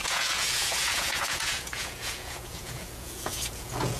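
Paper rustling and crackling as a folded semi-gloss instruction sheet is handled and shifted by hand, with several sharp crackles in the first two seconds and another short rustle about four seconds in.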